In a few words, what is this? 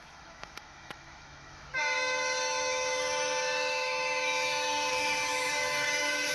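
train horn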